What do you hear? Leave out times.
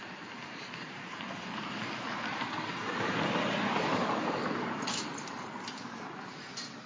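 A vehicle passing on the road.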